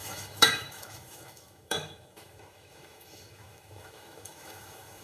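A plastic spatula stirring tomato sauce in a stainless steel saucepan, with two sharp knocks against the pan, about half a second and two seconds in. After that there is only a faint, quiet background.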